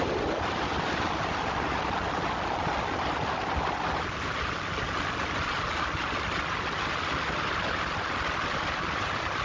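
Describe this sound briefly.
Loud, steady rush of wind and road noise from a motorcycle at highway speed.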